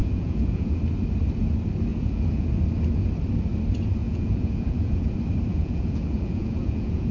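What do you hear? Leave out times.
Steady low rumble of an Airbus A380's engines and airflow heard inside the cabin during the descent to land.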